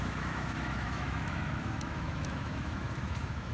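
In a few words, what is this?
vehicle engine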